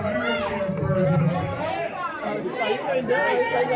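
Many people talking and calling out over one another in a large, echoing room.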